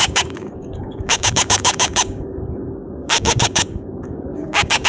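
Parrot chick's begging calls while being hand-fed from a syringe: short bursts of rapid high chirps, about eight a second, coming four times with pauses between.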